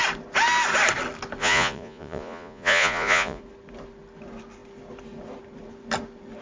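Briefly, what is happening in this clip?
Bosch Go cordless electric screwdriver tightening a propeller nut on a small brushless motor, run in several short bursts. Each burst whirs up and back down in pitch, with handling knocks between them.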